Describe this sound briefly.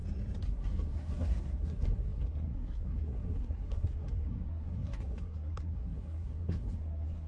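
Wind rumbling steadily on the phone's microphone, with a few faint clicks.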